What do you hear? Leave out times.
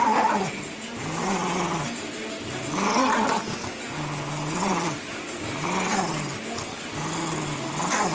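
Dachshund growling in play while tugging on a stuffed toy.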